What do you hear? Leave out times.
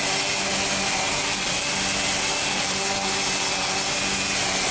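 A high-pressure washer running steadily, with a hum from its pump and the hiss of water spray from a rotary surface cleaner.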